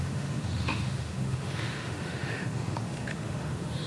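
A woman gulping and swallowing wine under duress, with soft breaths and small mouth clicks over a low steady hum.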